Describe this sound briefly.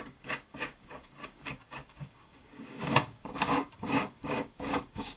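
Hands working the chuck of a stopped wood lathe to free a freshly turned wooden piece: irregular clusters of short scraping and rubbing strokes with sharp clicks of wood and metal, in three main bursts with quieter handling between.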